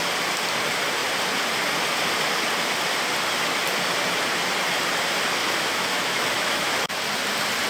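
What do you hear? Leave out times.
Heavy rain pouring steadily onto trees, leaves and a flooded red-dirt road, a dense even hiss.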